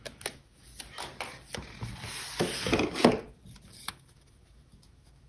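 Paper being handled: die-cut paper stickers and ephemera shuffled by hand with a few light taps, then a longer rustling slide of paper and journal pages, loudest about two and a half seconds in, and one last tap.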